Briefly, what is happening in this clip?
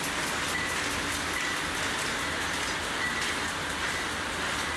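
Fish hook production machines running: a loud, steady, dense mechanical clatter of rapid clicks.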